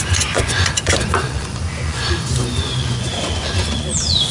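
Pliers clicking and tapping against metal hose clamps and fittings as they twist a coolant hose on the throttle body to break its seal: a few sharp clicks in the first second and a half, then only faint handling.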